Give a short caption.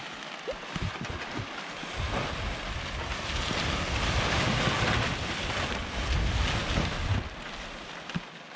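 Spinnaker sailcloth rustling and flapping as it is hauled by hand to unwrap it from the furled genoa, with wind buffeting the microphone.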